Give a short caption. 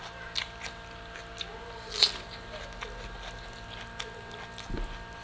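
Close-miked eating: chewing and fingers tearing grilled chicken off the bones.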